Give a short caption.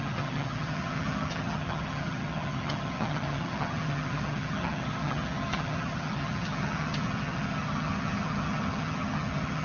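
Tractor engine running steadily as it powers a hydraulic grapple crane on a forestry trailer that is loading logs.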